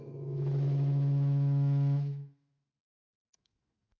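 A man's voice holding one long, steady low note for about two and a half seconds, heard as a drawn-out "hello", much louder than the talk around it.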